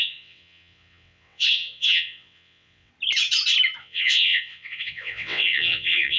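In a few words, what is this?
budgerigar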